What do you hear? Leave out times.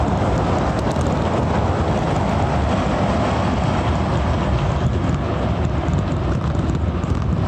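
Steady rush of wind buffeting a phone microphone on a moving bicycle, mixed with the noise of road traffic.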